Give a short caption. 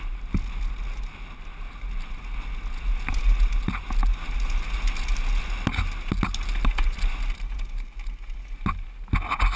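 Mountain bike descending a rough gravel downhill trail: steady wind rush on the action camera's microphone and tyre rumble.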